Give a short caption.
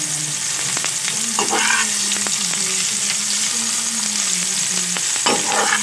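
Mung bean sprouts stir-frying in hot oil in a metal pan: a steady sizzle.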